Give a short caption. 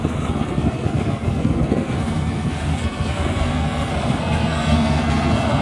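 Rice combine harvester's engine running steadily as the machine works through the standing rice: a continuous low drone.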